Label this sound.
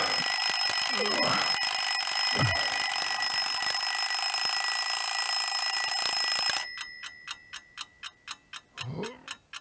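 alarm clock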